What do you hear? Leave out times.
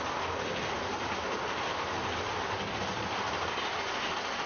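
Big Thunder Mountain Railroad mine-train roller coaster running along its track, heard from inside a moving car: the steady, loud rattle and rumble of the train's wheels and cars.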